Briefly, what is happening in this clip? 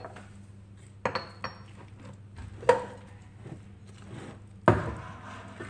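A metal spoon stirring a thick carrot cake batter in a glass mixing bowl.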